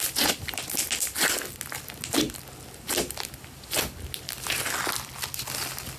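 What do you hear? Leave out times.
Glossy bead-studded slime being squeezed, stretched and folded by hand: irregular sticky crackling and popping as its air pockets collapse.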